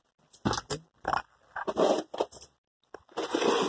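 Irregular scraping and crackling noises with a few sharp knocks, and a longer scuffing rush near the end, from a phone camera being handled and moved about.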